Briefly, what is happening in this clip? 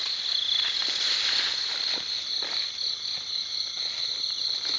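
A steady high-pitched trilling chorus of night insects, with faint rustling and footsteps through grass.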